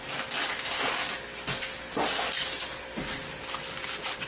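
Packaging being handled at a kitchen table: rustling of a plastic bag early on, then two or three sharp knocks around the middle.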